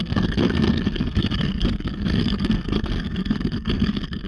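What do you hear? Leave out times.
Steady rumble and rattle from a handlebar-mounted camera jolting over a bumpy forest dirt trail at speed, with wind buffeting the microphone and frequent short knocks from the bumps.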